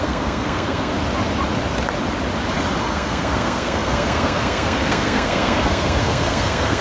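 Surf breaking and washing up a sandy beach, a steady rushing noise with some wind rumble, and a single brief click about two seconds in.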